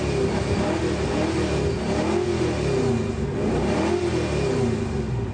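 1967 Ford Mustang GT's V8 engine revved up and down several times, heard from inside the cabin. The engine is now warmed up and running after sitting for a month.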